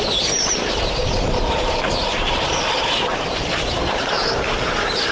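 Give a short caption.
Many wild birds chirping and calling throughout, some high and quick, some lower, over a steady background hiss.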